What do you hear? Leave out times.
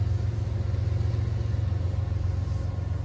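Diesel locomotive engine running close by.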